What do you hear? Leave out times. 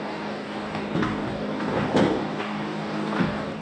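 GallowTech perforated metal wall panel knocking and clanking against its mounting rail as it is pushed and seated into place by hand: a few sharp knocks.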